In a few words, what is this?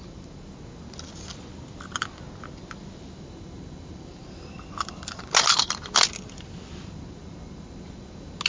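ballpen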